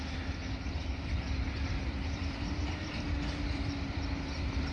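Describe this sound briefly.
Distant train on the line.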